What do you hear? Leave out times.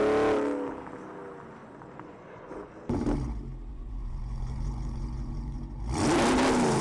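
Audi C7 S6's twin-turbo 4.0 V8 through an AWE Touring Edition exhaust with aftermarket downpipes.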